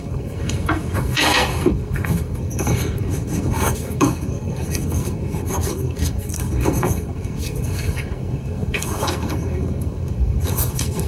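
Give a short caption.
Small clicks, taps and rubbing of brass fountain-pen kit parts being handled and pressed together on a wood lathe, over a faint steady hum.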